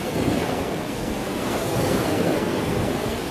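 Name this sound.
rushing noise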